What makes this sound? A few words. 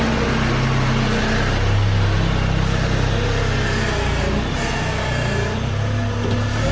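car engine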